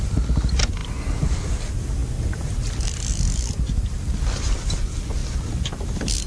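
Wind buffeting an action-camera microphone, a steady low rumble, with a few light knocks from handling gear on a kayak and two brief hissing swishes, about three seconds in and near the end.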